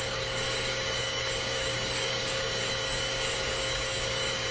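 Steady low electrical hum with an even hiss: room tone with no distinct event.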